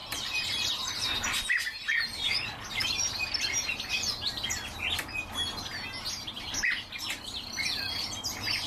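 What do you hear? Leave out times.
European bee-eaters calling: steady overlapping twittering.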